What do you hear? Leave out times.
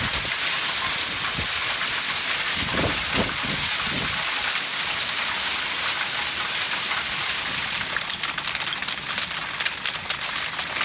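Hailstorm: hailstones and heavy rain pelting the ground in a dense, steady patter.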